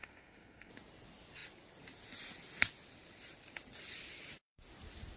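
Steady high-pitched chirring of insects in the grass, with faint rustles and one sharp click about two and a half seconds in; the sound cuts out for a moment near the end.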